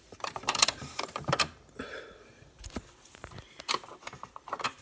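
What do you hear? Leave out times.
Irregular plastic clicking and clattering from a toy Miele W1 washing machine being handled: buttons pressed, the programme dial turned, the detergent drawer and the door worked.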